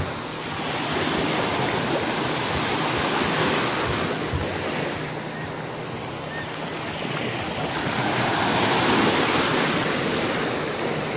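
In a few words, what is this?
ocean waves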